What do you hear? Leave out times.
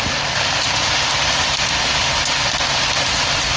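Steady rain falling.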